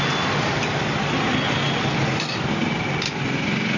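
Steady outdoor background noise with a few short, sharp metallic clinks, about a second apart, of a steel ladle against a steel serving pot.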